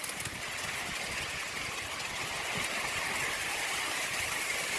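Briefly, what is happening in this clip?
5-inch-gauge live-steam model of an LNER B2 two-cylinder 4-6-0 locomotive running under way, heard close behind its tender: steady rapid chuffing from the exhaust with the wheels running over the rails.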